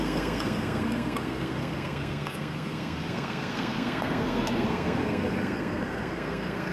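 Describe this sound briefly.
Road traffic running steadily.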